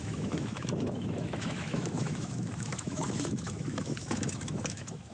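Wind buffeting the microphone over the low steady rumble of a charter boat lying alongside. The sound drops away sharply at the very end.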